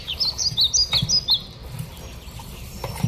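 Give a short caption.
A metal spoon stirring a thick yogurt raita in a stainless steel bowl, with a few sharp clinks as it knocks against the bowl.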